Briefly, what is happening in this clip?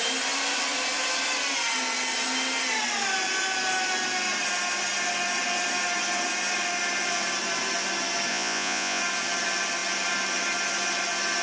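Preenex 1550W magnetic drill's motor running while its annular cutter bores through a 1-inch-thick mild steel block.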